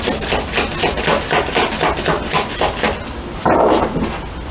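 A deck of oracle cards being shuffled by hand: a quick run of crisp card clicks, about four or five a second, that stops about three seconds in. A brief louder rustle follows about half a second later.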